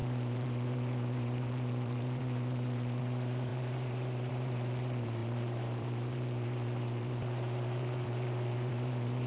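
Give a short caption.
Spitfire's piston aero-engine droning steadily in flight.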